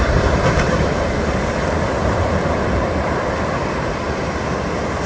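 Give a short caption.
Ocean surf washing and breaking, with wind on the microphone adding a low rumble.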